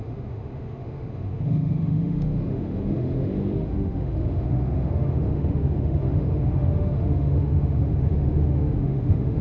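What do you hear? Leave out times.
Car being driven on a city street.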